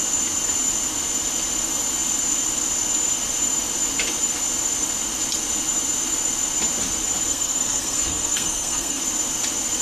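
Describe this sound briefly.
A steady low rushing hum, with a thin high steady tone above it.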